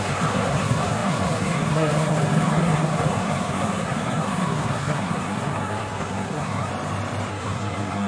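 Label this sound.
tractor engine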